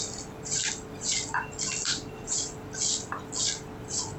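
Hands squeezing and tossing salted, thinly sliced red onion in a glass bowl to separate the layers: faint, soft squishing, rustling strokes about twice a second.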